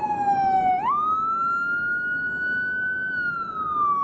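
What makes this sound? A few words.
siren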